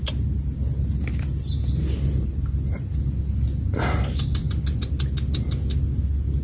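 A quick run of about seven sharp clicks in under a second, then a quiet background with faint bird or insect chirps and a single short rustle about three and a half seconds in.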